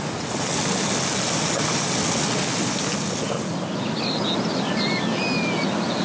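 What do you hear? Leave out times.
Small songbirds chirping and calling, many short high notes and little whistles, over a steady outdoor background hiss.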